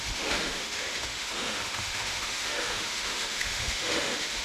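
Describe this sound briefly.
Small waterfall splashing steadily down the rocks.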